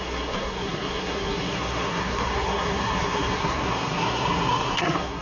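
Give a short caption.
Air fryer with a dial timer: a few clicks and knocks of handling.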